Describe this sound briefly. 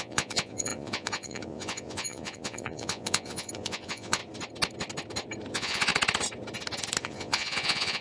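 Hand hammer striking red-hot steel on an anvil in rapid, repeated blows, forging the bar out: the stock being drawn down toward a handle.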